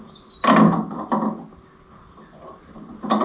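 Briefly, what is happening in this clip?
Wire pliers working a nut on a tractor.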